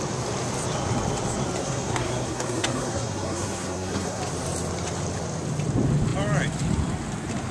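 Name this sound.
outboard motor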